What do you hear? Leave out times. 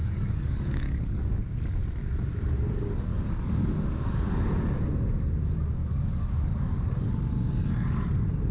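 Yamaha Aerox 155 scooter's single-cylinder engine running at low speed in slow traffic, under steady wind and road noise on the microphone.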